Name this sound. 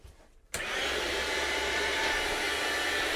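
meat slicer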